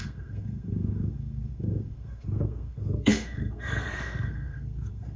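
Young tabby cat purring, a low rumble that swells and fades with each breath. A short rustle about three seconds in.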